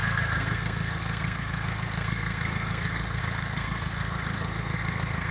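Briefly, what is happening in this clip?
A Citroen Berlingo's 2.0 HDi DW10TD four-cylinder diesel idling steadily with the oil filler cap off.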